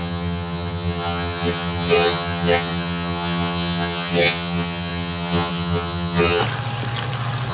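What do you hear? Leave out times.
Snail curry frying in a wok, with a metal spatula stirring it and knocking and scraping against the pan in sharp, irregular clacks.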